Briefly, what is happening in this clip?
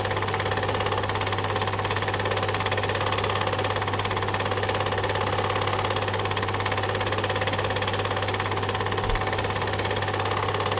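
A film projector running with an even mechanical whir and a low hum.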